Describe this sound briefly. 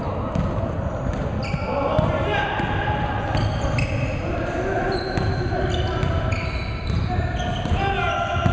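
Indoor basketball game on a hardwood court: the ball bouncing, with short knocks throughout, and players' voices calling out in the gym.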